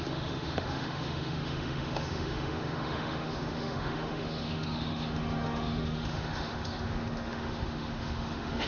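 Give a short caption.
Outdoor background: a steady low hum with scattered short high chirps and a few faint clicks.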